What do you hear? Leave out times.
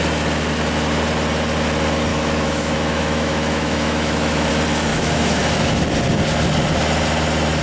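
The 86 hp engine of a Logmaster band sawmill running steadily, not yet cutting.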